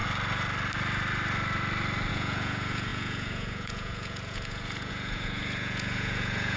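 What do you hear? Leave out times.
Cub Cadet XT1 lawn tractor's engine running steadily while its front blade pushes heavy snow.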